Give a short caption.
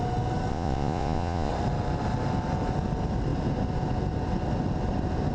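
Motorcycle engine running steadily on the move, its note drifting up and down a little with speed, under heavy wind rush on the action camera's microphone.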